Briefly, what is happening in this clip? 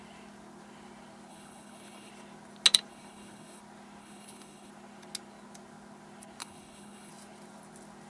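Scattered light clicks and taps of small plywood pieces being handled and set down on a metal band saw table.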